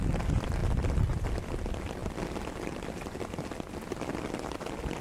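Rain falling steadily: many fine drop ticks over an even hiss, with more low rumble in the first second or so.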